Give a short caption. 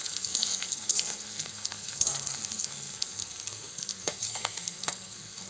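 Chicken and spice paste sizzling in hot oil in an iron kadai, with a metal spatula scraping and clicking against the pan as it is stirred.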